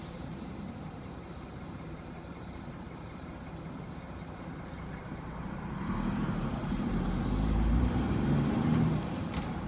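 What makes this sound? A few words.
truck engine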